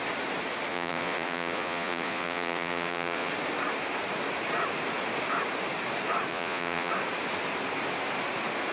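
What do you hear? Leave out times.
Steady rushing of falling water, as from an aviary waterfall, even and unbroken throughout.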